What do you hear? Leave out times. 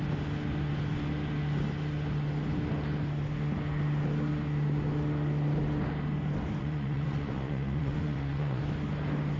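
20 hp Evinrude two-stroke outboard running steadily at constant throttle, driving a small hydroplane at speed. Wind on the microphone and water hissing and slapping against the hull mix with the engine.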